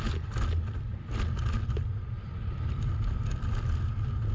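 Motorcycle engine running at low road speed with a steady low rumble. In the first two seconds come four short clatters as the tyres roll over the railroad crossing's rails.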